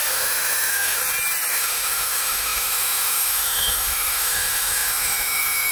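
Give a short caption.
Angle grinder running steadily with its wheel against the corroded brass tank of an antique blowtorch, stripping the patina.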